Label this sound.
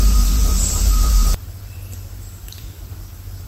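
ambient noise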